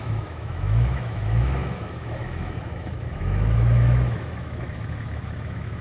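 An off-road 4x4's engine revving in short surges, the strongest about three and a half seconds in, then running steadily.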